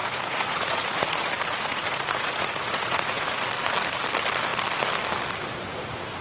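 Rain falling, a dense run of small drop ticks over a steady hiss. About five seconds in, it drops to a quieter, smoother hiss.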